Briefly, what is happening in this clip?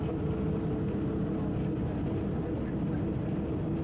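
Ikarus 260.50 diesel city bus driving at a steady pace, heard from inside the cabin: a constant engine drone and road rumble with a couple of steady held tones, its level unchanging.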